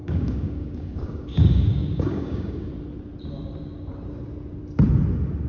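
Basketball bouncing on a hardwood gym floor, four separate hits that echo around a large hall, the loudest about one and a half seconds in and another near the end. Brief high squeaks of sneakers on the floor come in between.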